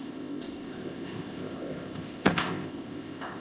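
Two quick ticks of a table-tennis ball bouncing, about two seconds in, after one short high squeak of a sports shoe on the wooden hall floor. A steady low electrical hum runs underneath.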